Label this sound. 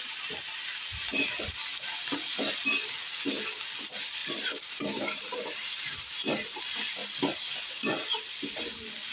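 stir-frying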